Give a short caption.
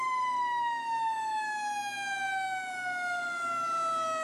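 Mechanical fire truck siren winding up and coasting down.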